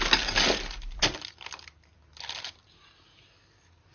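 Clear plastic bag crinkling as it is handled, loudest in the first second and a half, with a short rustle about two and a half seconds in and a single sharp click near the end.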